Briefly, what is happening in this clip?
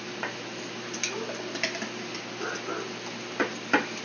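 Blender jar knocking against a drinking glass while a thick smoothie is poured into it.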